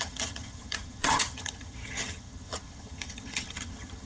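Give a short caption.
Plastic DVD case being handled and prised open.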